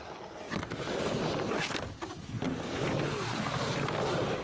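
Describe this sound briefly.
Skateboard wheels rolling over a rough concrete bowl in a continuous rumble, with several sharp knocks of the board and trucks along the way.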